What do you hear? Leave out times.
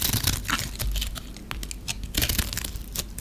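A knife blade shaving and cutting a dry, brittle bar of soap, in repeated strokes of crisp, crackly scraping as flakes snap off.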